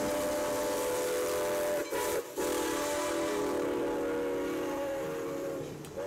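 Steam whistle of Wilmington & Western locomotive No. 58 blowing at a grade crossing, several notes at once. It sounds a long blast, a brief one, another long blast, then a short toot near the end.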